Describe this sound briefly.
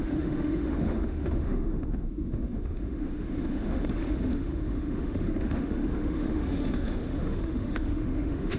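Wind buffeting the microphone of a moving motorcycle, with the engine and road noise running steadily underneath.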